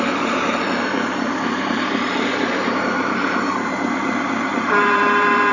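Sound module of a radio-controlled model wheel loader playing a steady diesel engine running, with a single horn-like toot of about a second near the end.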